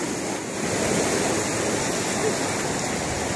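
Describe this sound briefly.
River water rushing steadily over rocks: the constant roar of a rapid or small cascade.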